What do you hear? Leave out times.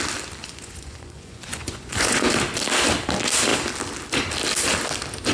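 Hands squeezing, stretching and pulling apart fluffy slime packed with foam beads, giving irregular squishing, crackling handling sounds.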